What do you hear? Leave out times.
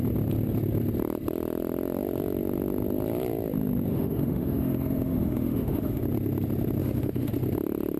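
125 cc dirt bike engine running as it is ridden over a rough, stony trail, heard from a helmet-mounted camera.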